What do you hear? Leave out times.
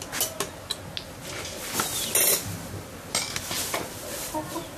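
Domestic chickens clucking in the background.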